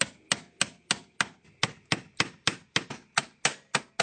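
A hammer driving roofing nails through metal Z-bar flashing into the wall: a steady run of sharp blows, about three a second.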